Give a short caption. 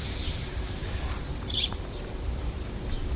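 Muscovy ducklings peeping.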